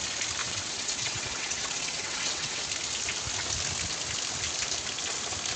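Heavy rain falling steadily on foliage and ground: an even hiss with faint scattered drop ticks.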